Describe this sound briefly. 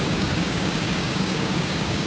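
Heavy rain falling steadily, with thunder.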